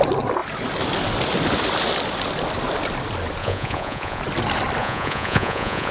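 Sea surface noise: waves washing and splashing in a steady rushing hiss, with a few faint clicks.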